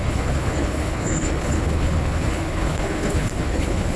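Steady noise of city traffic on a rain-wet street, with a low rumble throughout and the hiss of the rain. Two sharp clicks come about half a second apart near the end.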